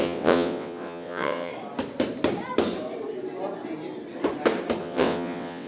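Sharp slapping smacks in quick clusters of two to four, three groups in all, over indistinct crowd chatter in a large room.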